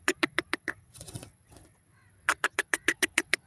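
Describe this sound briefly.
A francolin (teetar) calling.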